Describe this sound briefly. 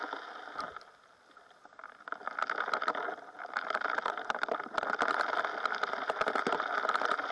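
GoldiBox 2-inch electric backpack dredge working: water and gravel rushing through the suction nozzle and sluice, with a steady run of stone clicks.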